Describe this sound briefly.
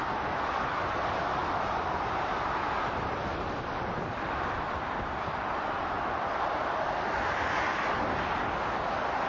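Steady motorway traffic: lorries and cars passing at speed, a continuous mix of tyre noise and engines.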